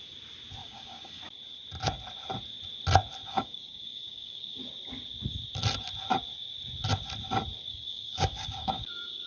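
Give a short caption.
Kitchen knife chopping callaloo stems on a wooden cutting board: bursts of sharp knocks.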